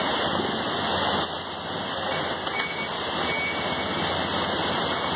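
ATV engine running steadily under a continuous rushing noise.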